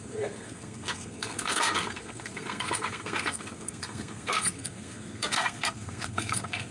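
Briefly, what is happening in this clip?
Hands unwrapping a steamed leaf parcel on a stainless steel plate: irregular rustles and crackles of the leaves with small metallic clinks.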